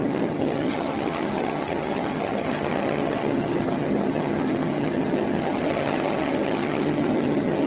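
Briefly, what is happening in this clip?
CSJ-B rubber coarse crusher running, a loud, steady mechanical din with a constant high hiss over it.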